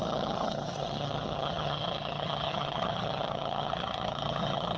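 Helicopter in flight, its rotors giving a steady, rapid chop that grows a little louder about two seconds in.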